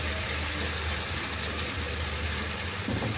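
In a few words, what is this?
hum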